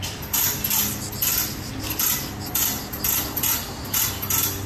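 A hand tool worked in a steady back-and-forth rhythm on the old exhaust of a car up on a lift, a burst of metallic noise with each stroke, about two strokes a second, over a low steady hum.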